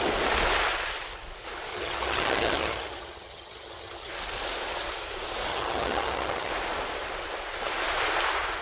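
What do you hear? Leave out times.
Ocean surf breaking and washing in over a rocky shore.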